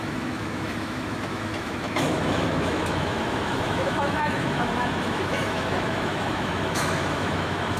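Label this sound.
factory machinery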